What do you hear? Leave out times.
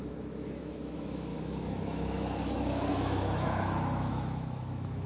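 Engine noise.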